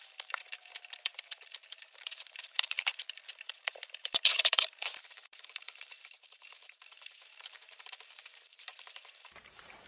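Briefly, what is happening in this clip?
A snow shovel scraping and crunching through heavy, wet snow in a dense run of short strokes.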